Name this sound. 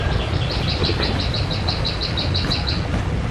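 chirping animal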